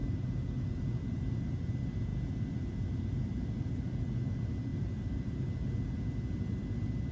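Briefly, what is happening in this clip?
Cabin noise of a high-wing Cessna in level flight: a steady, low engine and airflow drone with a faint steady high tone over it.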